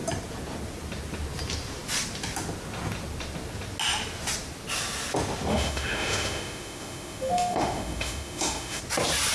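A knife blade pressing down the metal retaining points on the back of a picture frame, giving scattered light clicks and small metal-on-metal taps, with a sharper click about three and a half seconds in and a short scrape near the end.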